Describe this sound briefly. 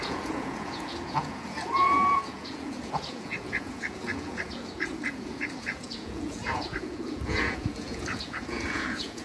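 A flock of domestic geese and Muscovy ducks grazing.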